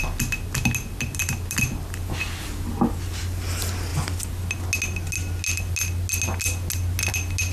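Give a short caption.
Long acrylic fingernails tapping fast on a ribbed glass candle jar, each tap ringing briefly, with a few longer scratching strokes along the glass.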